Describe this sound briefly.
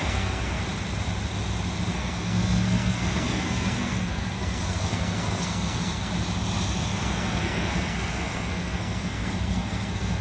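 Small waves breaking and washing over beach rocks, with wind buffeting the microphone.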